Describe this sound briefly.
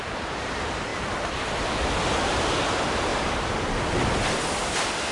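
Ocean surf.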